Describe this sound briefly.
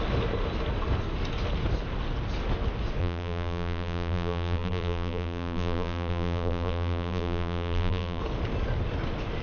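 Gravel bike rolling along a forest trail: a steady rumble of 38 mm Panaracer GravelKing SS tyres on gravel, mixed with wind rushing over the action camera's microphone.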